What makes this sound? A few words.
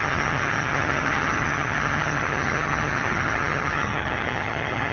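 tractor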